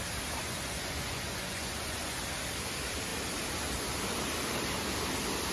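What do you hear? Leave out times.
Steady roar of rushing river water.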